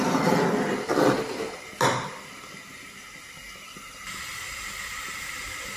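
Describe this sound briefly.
Metal spoon stirring milk and rice in a large metal pot, scraping along the bottom and knocking against the sides, with several sharp clinks.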